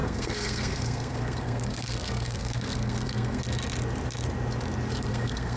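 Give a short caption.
Light clicks and crunchy rustling as a gloved hand drops dry chocolate cereal rings into the cups of a bubble-waffle iron, over a steady low hum.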